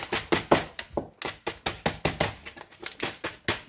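Thin stainless-steel foil crackling and crinkling as a folded foil bag is creased and pressed shut by hand and with a plastic-faced mallet: quick, irregular, sharp crackles several times a second.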